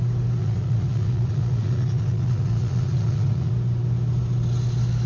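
Pencil drawing lightly on paper, a faint scratching that grows a little stronger near the end, over a steady low hum.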